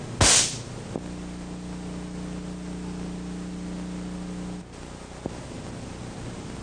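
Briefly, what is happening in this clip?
Two sharp cracks from a high-voltage spark source firing acoustic test pulses.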